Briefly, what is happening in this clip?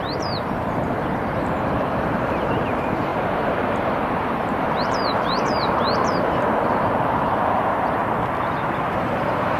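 Jet engines of a Jet2 Boeing 737 running at taxi power, a steady rumbling hiss that slowly grows a little louder.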